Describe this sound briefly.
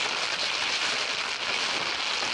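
A steady hiss with a fine crackling texture, even in level throughout.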